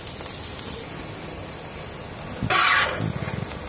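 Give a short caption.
Meat stew being scooped with a spatula out of a hot saj pan and laid onto a ceramic platter.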